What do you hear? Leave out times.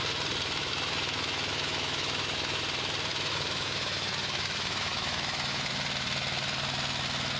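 Gravely walk-behind tractor's engine running while it drives a front-mounted rotary mower deck through grass.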